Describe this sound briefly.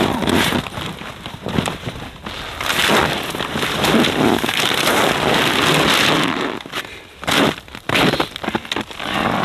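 Stiff tent fabric rustling and crumpling in irregular swells as it is spread out and handled on the snow.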